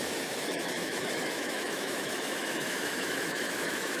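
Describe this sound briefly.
River water pouring steadily over a low dam's spillway and rushing white over rocks below, a loud continuous rush of water.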